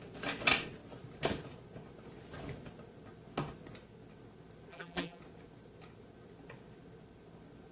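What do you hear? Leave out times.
Scattered clicks and knocks of a corrugated flexible P-trap and its plastic coupling being handled and fitted onto a garbage disposal's discharge outlet.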